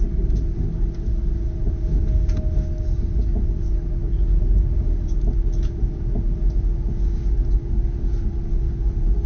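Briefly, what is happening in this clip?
Cabin noise of a Chinese high-speed train running at speed: a steady, heavy low rumble with a constant hum.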